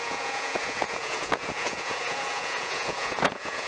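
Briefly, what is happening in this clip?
Running noise of a passenger train at speed, heard from the window of a moving coach, with wheels clicking over rail joints.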